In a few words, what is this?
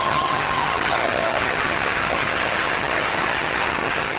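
audience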